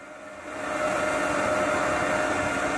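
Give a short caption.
CNC lathe running while turning a metal part: a steady machine drone with steady whining tones.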